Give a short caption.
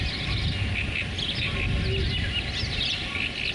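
Outdoor ambience.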